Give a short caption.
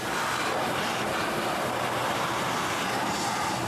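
Steady rushing hiss of moving air that swells and fades in patches.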